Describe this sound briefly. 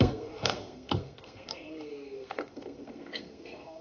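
Lyman Ideal single-stage reloading press being worked by hand while brass .38 Special cases and rounds are handled.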